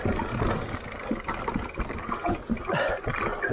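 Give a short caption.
Mountain bike rolling fast down a dirt forest trail: steady tyre noise with a scatter of sharp knocks and rattles from the bike over bumps.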